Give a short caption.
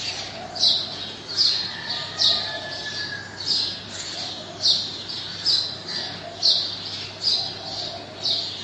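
Graphite pencil scratching on paper in short, repeated strokes while drawing the scalloped edge of a leaf.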